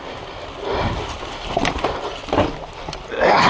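Mountain bike riding over roots on a rough, eroded trail: scattered knocks and clicks from the bike and the rider's hard breathing. Near the end comes a loud sigh as he fails to clear the section.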